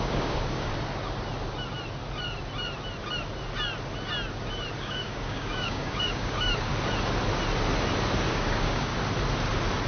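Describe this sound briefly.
Ocean waves washing over a steady low drone like a ship's engine.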